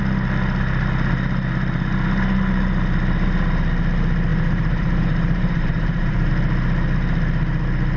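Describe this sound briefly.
Verner Scarlett 5Si five-cylinder radial engine running steadily in flight, heard loud and close from a camera mounted on the biplane's wing.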